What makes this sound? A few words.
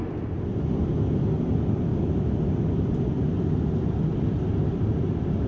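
airplane cabin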